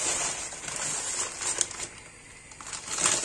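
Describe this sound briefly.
Baking paper crinkling and rustling as it is peeled open from around a rolled sponge cake.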